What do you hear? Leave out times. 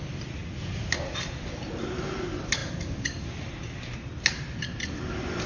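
Hoof knife paring the horn of a calf's hoof during hoof trimming.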